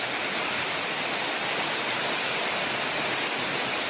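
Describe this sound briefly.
Heavy rain pouring down in strong wind, a loud, steady rush of rain.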